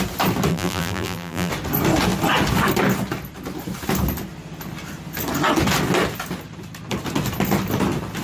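A corgi puppy scrabbling about in an empty hard plastic kiddie pool, claws scratching and paws thumping on the plastic as it chases a ball, in irregular bursts that are strongest about two and a half seconds in and again after six.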